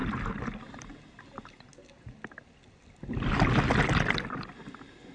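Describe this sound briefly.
Scuba regulator exhalations heard underwater.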